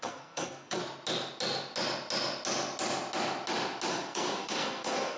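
A hammer striking an old iron hinge set into the wooden edge of a cupboard, about seventeen even blows at roughly three a second, each with a short metallic ring. The first two blows are lighter.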